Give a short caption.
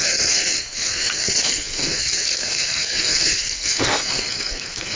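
Footsteps crunching and swishing through dry grass and brush, with dry stems crackling.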